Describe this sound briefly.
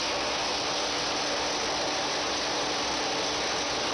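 Loud, steady mechanical din of a PET bottle recycling line running: belt conveyor and label-scraping machinery with their motors, an even noise with no distinct strokes.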